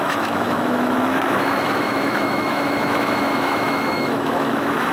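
A motor drones steadily under a constant rushing noise, with a faint high steady tone in the middle for about three seconds.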